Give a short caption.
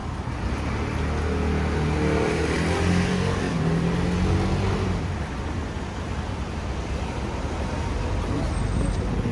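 City street traffic.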